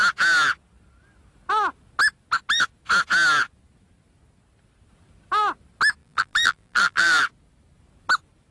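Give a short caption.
Loud calls of the gà gô, a gamebird: phrases of five or six harsh, ringing notes.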